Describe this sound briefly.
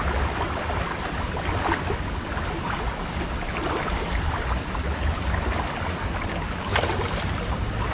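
Steady outdoor ambience of wind rumbling on the microphone, with a few faint short sounds now and then.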